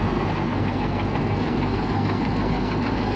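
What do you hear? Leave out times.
Wheat thresher running steadily under PTO drive from a New Holland Fiat 480 tractor's diesel engine held at about 1700 rpm: a loud, even machine drone with the engine's steady hum.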